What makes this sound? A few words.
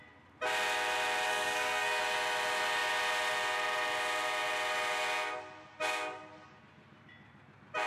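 train horn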